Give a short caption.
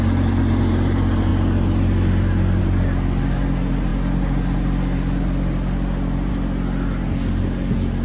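A steady low-pitched hum from machinery, with a few faint knocks and handling sounds.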